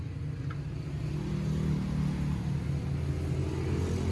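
A motor vehicle's engine running, growing gradually louder.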